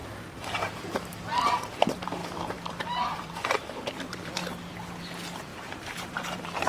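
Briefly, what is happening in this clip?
Young brown bear eating at close range: chewing and sniffing at its food.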